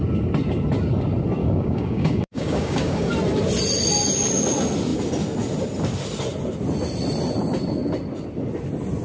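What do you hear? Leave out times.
Passenger train heard from on board, running with a steady rumble of wheels on the track.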